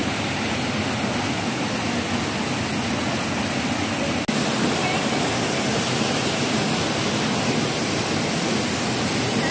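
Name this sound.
waterfall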